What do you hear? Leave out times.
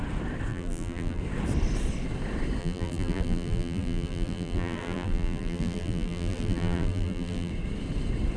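Wind rushing over an action camera's microphone in tandem paraglider flight, a steady low rumble with no break.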